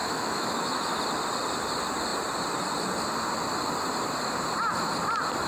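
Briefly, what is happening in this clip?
Jungle crow (Corvus macrorhynchos) calling.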